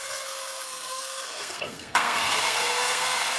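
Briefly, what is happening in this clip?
Bosch circular saw running and cutting through plywood board scraps, a steady motor whine under the hiss of the blade in the wood.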